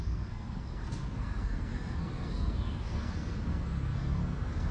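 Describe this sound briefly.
Road traffic: motor vehicles running in a steady low rumble.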